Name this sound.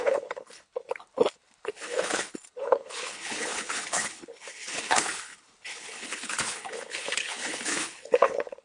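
berry comb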